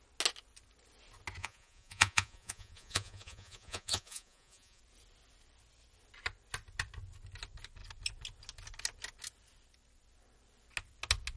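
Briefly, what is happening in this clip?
Small screwdriver taking screws out of the plastic bottom case of an HP 6xx-series laptop: irregular sharp clicks and ticks of the metal tool and loose screws on the plastic, with low handling rumbles in between.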